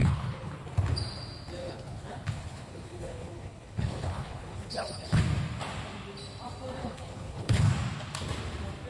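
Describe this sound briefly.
A futsal ball being kicked and hitting the court, with about a dozen sharp thuds spread irregularly and a short echo after each under the hall roof. Voices and a few brief high squeaks come in between the thuds.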